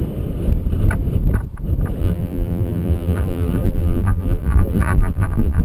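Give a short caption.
Airflow buffeting the microphone of a camera towed on a line behind a paraglider in flight: a loud, steady, low rumble of wind noise, with scattered light knocks.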